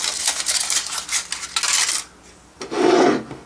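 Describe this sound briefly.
A Furuta Choco Egg's cardboard box torn open in short bursts.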